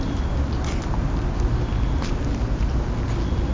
Parco della Rimembranza, Trieste, Italy - almost midnight, castro
6 September 2013